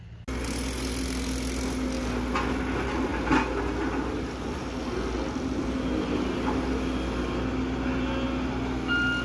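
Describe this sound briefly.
Sakai road roller's diesel engine running with a steady hum.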